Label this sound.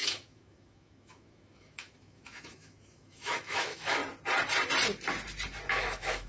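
knife cutting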